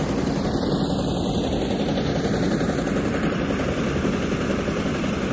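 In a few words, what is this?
engine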